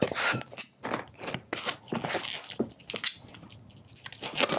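Latex 260 twisting balloon being handled: irregular squeaks, rubbing and crackling of the inflated black balloon as its nozzle end is worked by fingers. The last hand-pump strokes come in the first half-second.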